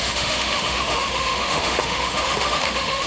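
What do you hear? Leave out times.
Shimano Curado 201 baitcasting reel being cranked on a retrieve: a steady whirring with a few sharp clicks.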